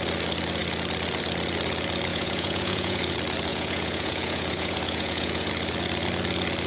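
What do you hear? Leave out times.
Home-built 1/3-scale model of a Kinner B-5 five-cylinder radial engine, started without choke.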